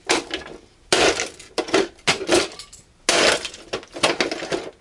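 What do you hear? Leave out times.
Hard plastic speaker-dock housing being broken open with a hatchet.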